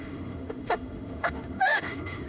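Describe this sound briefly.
A few short giggle-like vocal bursts from the people in the car.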